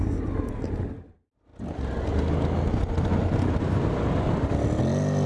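Honda X-ADV's 745 cc parallel-twin engine running under way, mixed with wind and tyre noise. The sound cuts out completely for a moment about one and a half seconds in. Near the end the engine's pitch rises and falls once.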